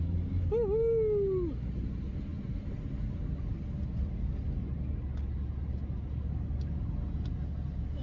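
Engine and road noise inside a moving van's cab, a steady low rumble. About half a second in, a short hummed note that rises and then falls away.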